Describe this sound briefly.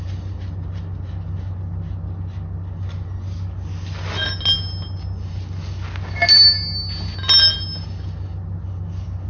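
Hand tools working on a vintage Austin 7's front axle and hub: scattered light metal clicks and taps.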